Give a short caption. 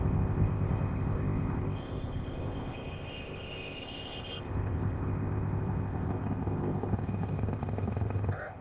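Engines of a group of small parade motorcycles running steadily as the riders pass.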